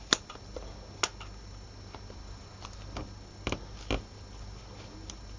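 Small scissors snipping through layers of painter's tape and cling film: a few short, sharp snips spaced irregularly, faint overall.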